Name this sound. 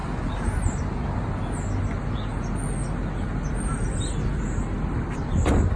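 car door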